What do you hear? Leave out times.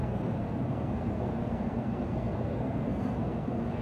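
Cabin running noise of an N700-series Shinkansen coasting into a station platform: a steady low rumble and hum from the running gear, heard from inside the passenger car.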